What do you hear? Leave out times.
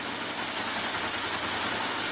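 Honda CB 500 Four K1's air-cooled inline four-cylinder engine running steadily at idle on a little choke, on its first start.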